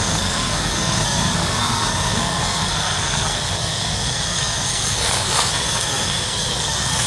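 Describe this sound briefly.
Outdoor insect chorus.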